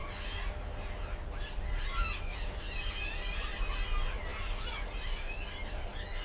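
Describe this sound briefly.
Many gulls calling.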